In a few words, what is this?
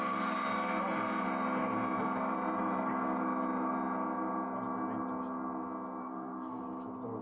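cymbal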